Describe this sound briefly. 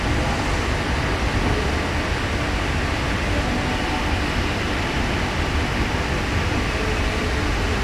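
Passenger train running, a steady low rumble heard from inside the carriage.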